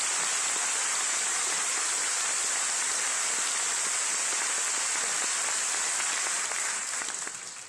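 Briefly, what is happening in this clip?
Audience applauding, loud, dense and steady.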